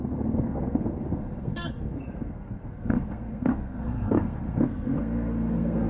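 Motorcycle engine running at low speed with a steady low rumble in slow street traffic, and a short vehicle horn toot about one and a half seconds in. Four sharp knocks follow over the next couple of seconds.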